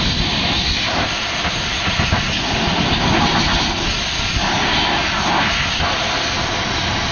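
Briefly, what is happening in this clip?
Compressed air hissing steadily from an air blow gun as it blasts dirt and soapy water away from around the fuel pump lid on top of a fuel tank.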